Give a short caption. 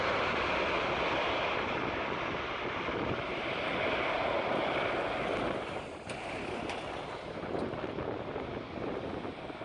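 Boeing 737 jet airliner landing.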